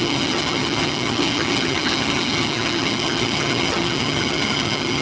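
Steady low hum and soft hiss from hat-steaming equipment, with two faint clicks.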